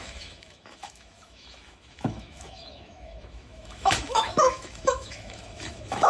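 Screaming rubber chickens squeezed in short, pitched squawks: four quick ones about two-thirds of the way through, then a louder one near the end.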